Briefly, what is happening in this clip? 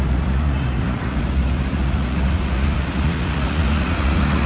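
Road traffic on a wide city road: motorcycles and scooters, with the odd car, passing one after another over a steady low engine rumble.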